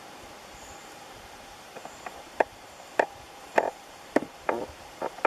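Footsteps cracking and crunching on dry fallen leaves and twigs: about ten short, sharp, irregular cracks, starting about one and a half seconds in and stopping shortly before the end.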